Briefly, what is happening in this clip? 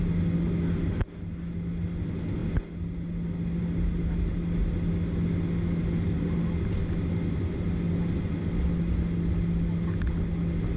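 Jet airliner's engines at taxi power heard inside the cabin.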